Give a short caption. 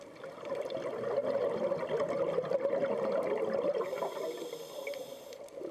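Scuba diver breathing through a regulator underwater.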